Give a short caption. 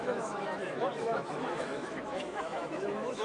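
Crowd chatter: many people talking at once close around.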